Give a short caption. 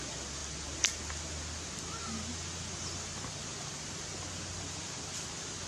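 Wood fire crackling.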